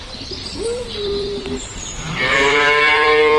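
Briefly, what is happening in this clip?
Cow mooing.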